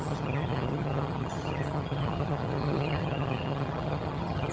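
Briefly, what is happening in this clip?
Outdoor ambience: a steady low rumble under a constant high insect drone.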